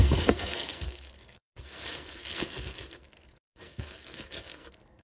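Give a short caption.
Clear plastic-wrapped bags and wallets crinkling as they are handled and set down into a cardboard shipping box.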